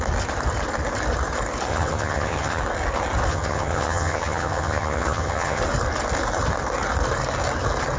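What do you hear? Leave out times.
Manual coffee grinder with ceramic burrs being hand-cranked, crushing coffee beans in a steady grinding rasp.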